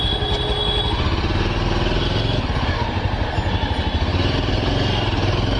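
Motorcycle engine running steadily, with an even low rumble of firing pulses.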